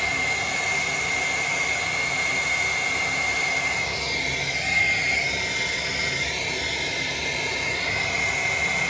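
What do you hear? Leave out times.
Hose-fed plumber's torch flame burning steadily with a rushing hiss and a steady high whistle while it heats a brass tub-spout fitting for soldering.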